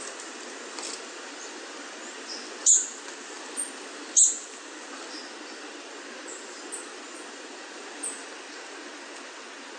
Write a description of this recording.
This soundscape archive is supported by Projeto Café Gato-Mourisco – an eco-activism project host by Associação Embaúba and sponsors by our coffee brand that’s goals offer free biodiversity audiovisual content.